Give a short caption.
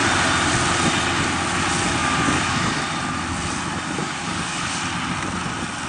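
Engine of a small tracked rice-field carrier loaded with sacks of rice, running steadily as it drives off across the stubble and growing gradually fainter as it moves away.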